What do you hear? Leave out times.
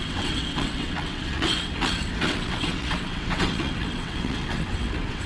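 Freight train hauled by a PKP Cargo electric locomotive passing close by, its long rake of enclosed car-carrier wagons rolling past with steady wheel clatter over rail joints.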